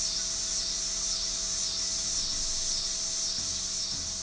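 A high rasping hiss that swells and fades about twice a second, over faint steady low tones; soft low thumps come in near the end.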